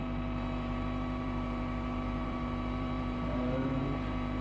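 Hot air rework station blowing onto a Raspberry Pi 4's new USB-C connector to reflow its solder, a steady hum and whir. A brief rising tone comes in about three and a half seconds in.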